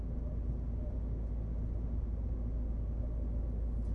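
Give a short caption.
Steady low rumble of a moving truck: engine drone and road noise.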